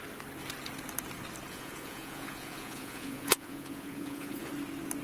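Fridtjof Nansen-class frigate HNoMS Thor Heyerdahl's machinery, a steady low hum carrying across the water, with one sharp click about three and a half seconds in.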